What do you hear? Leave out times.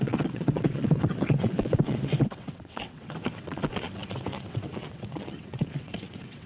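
Horses' hooves clip-clopping on a dirt trail, a band of riders.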